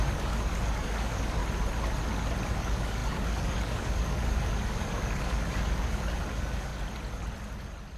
竹圍, 淡水區, New Taipei City - Stream
Stream, Footsteps
Binaural recordings, Sony PCM D50 + Soundman OKM II
Tamsui District, New Taipei City, Taiwan, 19 April 2012, ~19:00